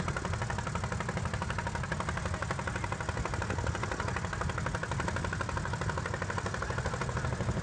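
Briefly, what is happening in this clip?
Small walk-behind garden tractor's engine running steadily under load as it pulls a plough through the soil, a rapid, even chugging of firing pulses.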